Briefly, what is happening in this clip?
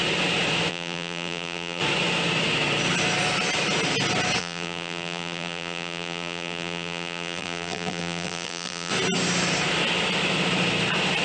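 Circular saw mounted under a saw table running steadily.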